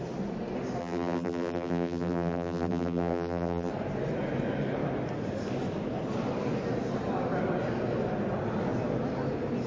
chatter before the concert, Rotermann Hall Tallinn
pre-concert talk in the large Rotermann grain hall
Tallinn, Estonia, 10 July 2011, 21:00